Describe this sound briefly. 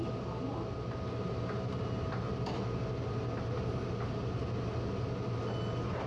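Taichung Metro Green Line electric multiple unit running, a steady rumble and hum inside the car with a couple of short clicks.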